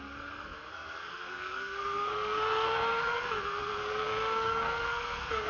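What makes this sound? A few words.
motorcycle engine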